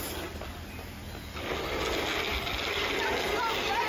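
A young girl's voice, calling out or singing without clear words, over outdoor background noise that grows louder about one and a half seconds in.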